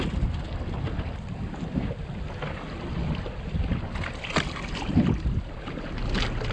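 Wind buffeting the microphone over the steady low rumble of a boat's outboard motor running at trolling speed, with a few short knocks partway through.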